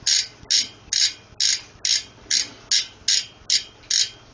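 Cinema 333 BMX cassette hub's pawls ratcheting in short, evenly spaced buzzing bursts, about two a second.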